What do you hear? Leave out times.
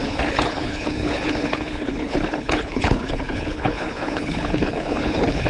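Mountain bike riding down a dry dirt trail: wind rumbling on the camera mic and tyres rolling over dirt, with scattered knocks and rattles from the bike over bumps.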